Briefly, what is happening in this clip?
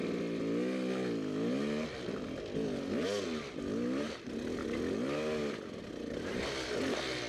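Off-road dirt bike engine revving up and down over and over as it is worked over rocks, the pitch climbing and falling in short surges.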